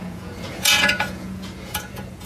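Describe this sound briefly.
A few sharp plastic clicks and light taps as a small screw is driven into a plastic model truck cab with a screwdriver.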